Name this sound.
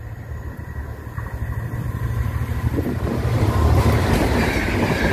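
train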